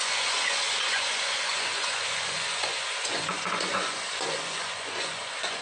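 Tamarind pulp and liquid hitting hot oil and fried garlic in a non-stick wok, sizzling steadily and slowly dying down. A metal spatula clicks against the pan now and then as it stirs.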